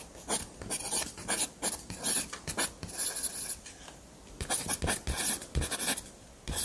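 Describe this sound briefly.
Pencil scratching on sketchbook paper: runs of short shading and line strokes broken by brief pauses.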